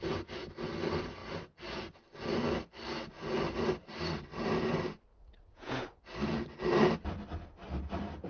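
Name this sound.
hand saw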